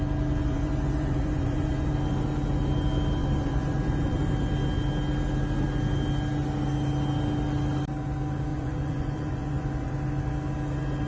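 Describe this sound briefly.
Steady in-cabin drone of a helicopter in flight: the turbine engines and rotor give a constant low hum with several steady tones above it.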